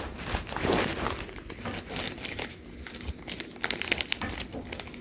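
Small plastic jewelry bag crinkling as it is handled, in irregular short rustles, while earrings are put back into it.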